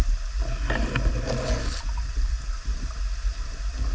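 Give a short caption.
Underwater sound of a freediver swimming through dense water weed: a steady low rumble of water against the camera.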